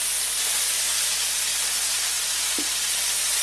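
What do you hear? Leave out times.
Chicken pieces searing skin-side down in a very hot oiled pan, sizzling steadily as the skin browns.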